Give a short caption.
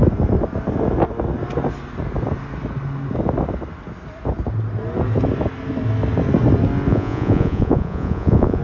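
BMW 335is twin-turbo straight-six engine pulling under acceleration, heard from inside the cabin, its pitch holding and stepping as the car drives. Wind buffets the microphone with many irregular thumps on top.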